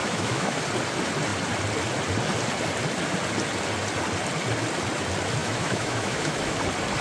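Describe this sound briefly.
Fast-flowing stream rushing over rocks: a steady wash of moving water.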